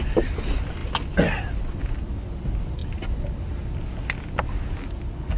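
Wind rumbling on the microphone, with a few light clicks and knocks scattered through it.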